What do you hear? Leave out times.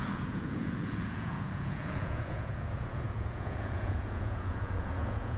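British Aerospace Avro RJ85's four Honeywell LF507 turbofans at takeoff thrust: loud, steady jet noise with a deep rumble as the airliner rolls down the runway, lifts off and climbs away.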